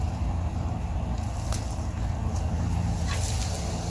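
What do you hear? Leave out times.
Soil, dry vine stems and mulch crackling and rustling as sweet potatoes are worked loose and pulled up by hand.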